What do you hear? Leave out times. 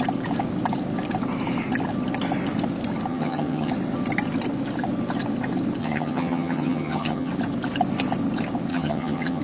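A puppy lapping water from a bowl: a fast, steady run of small wet clicks and splashes.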